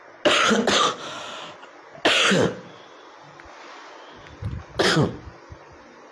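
A man coughing: a quick pair of coughs about half a second in, another about two seconds in, and a last one near the end.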